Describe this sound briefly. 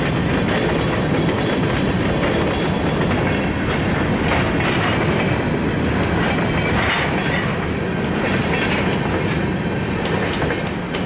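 A train rolling past, its steel wheels clacking over rail joints in a steady loud rumble.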